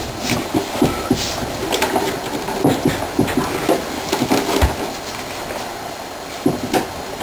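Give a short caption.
Scattered light clicks, taps and knocks of hands fiddling with a small box.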